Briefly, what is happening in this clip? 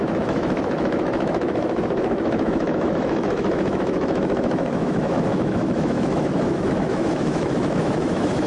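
CH-46 Sea Knight tandem-rotor helicopter flying close by, a loud steady rotor and turbine noise with a fast, even blade chop.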